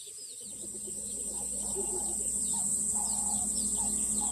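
Dusk bush ambience fading in: a steady high insect trill, likely crickets, with short repeated bird chirps and calls over it. A low steady hum comes in about half a second in.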